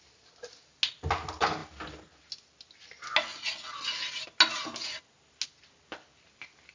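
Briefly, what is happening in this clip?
Utensil clatter and scraping on a nonstick tawa as ghee is spread across it. There are a few light clicks.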